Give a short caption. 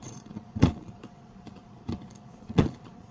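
Metal wrench tightening bolts in a plastic wagon bed: a handful of sharp clacks and clicks at uneven intervals as the tool knocks on the bolt heads and plastic.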